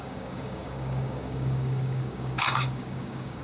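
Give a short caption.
Smartphone camera shutter sound.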